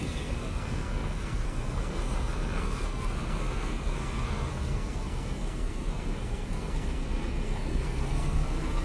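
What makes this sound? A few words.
bus engine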